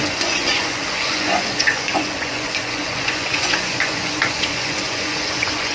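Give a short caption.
Kajjikayalu (stuffed dough pastries) deep-frying in hot oil.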